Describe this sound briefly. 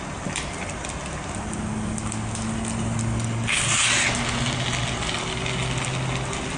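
French toast sizzling in hot oil in a frying pan.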